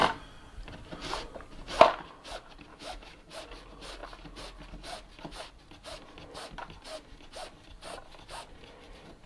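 Paracord being threaded and pulled through a flat woven knot, rubbing against itself in a run of short scrapes, with one sharp tap about one and a half seconds in.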